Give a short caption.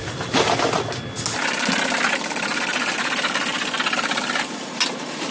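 A cloth rubbing across a marble tabletop, polishing it.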